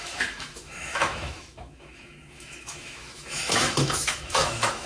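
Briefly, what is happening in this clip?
Louvered wooden closet door being opened, with several knocks and clatters of the door and its fittings.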